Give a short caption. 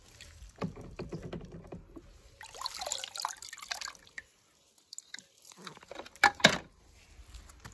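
Water dripping and splashing.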